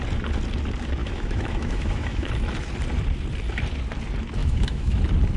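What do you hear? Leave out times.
Wind rushing over the microphone and a mountain bike's tyres rolling over loose gravel and dirt, with a few light rattles from the bike.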